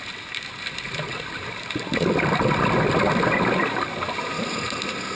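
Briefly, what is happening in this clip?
Scuba diver's regulator breathing.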